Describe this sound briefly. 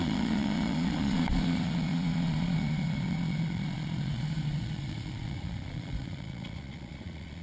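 Motorcycle engine running low and quiet.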